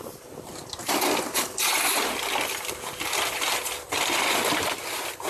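Charcoal being handled: several irregular bursts of rattling and rustling as briquettes and the charcoal bag are moved.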